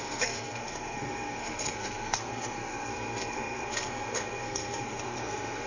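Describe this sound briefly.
Steady electrical hum with a constant whine from a surveillance camera's audio feed, under a few irregular light clicks and taps from a cash register as a small sale is rung up at the counter.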